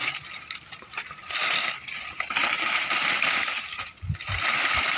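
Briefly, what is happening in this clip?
Dry leaves and dead brush rustling and crackling as a stick is raked and poked through a pile of dead vegetation, in irregular scrapes and crunches.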